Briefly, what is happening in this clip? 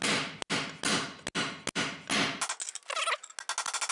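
Hammer peening cold rivets through a nut set over each rivet, fixing the handle to a 16-gauge steel ladle bowl.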